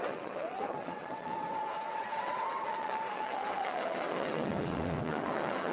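Expedition Everest roller coaster train running along its track: a steady loud rush and rumble, with a whine that comes in about half a second in, holds, then falls in pitch.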